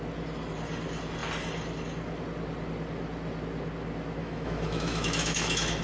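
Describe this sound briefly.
Female eclectus parrot working her beak against the metal bars of her cage.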